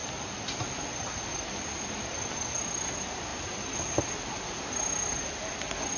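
Insects droning steadily, a thin high-pitched tone over an even hiss, with a soft thump about four seconds in.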